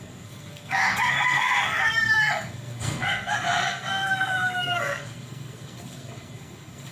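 A rooster crowing twice, each crow about two seconds long and dropping in pitch at the end.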